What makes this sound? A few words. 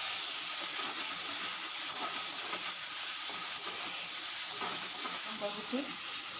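frying food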